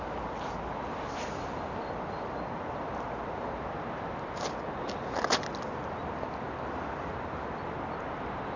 Онежская наб., Петрозаводск, Респ. Карелия, Россия - On the shore of lake Onega
On the shore of lake Onega. You can hear footsteps and the noise of cars passing on the road nearby. Faintly heard the chirping of birds.
Северо-Западный федеральный округ, Россия, 12 February 2020, 16:42